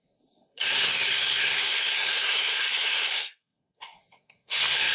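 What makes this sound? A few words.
tufting gun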